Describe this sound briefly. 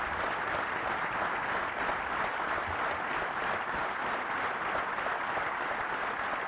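A large audience applauding, a long steady ovation of many hands clapping.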